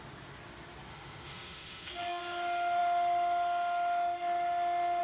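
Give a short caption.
CNC router spindle running.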